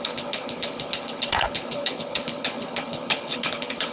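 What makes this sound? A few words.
clicking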